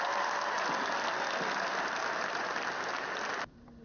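Large audience applauding, a dense steady clapping that cuts off abruptly near the end.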